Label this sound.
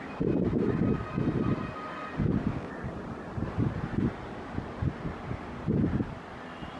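train horn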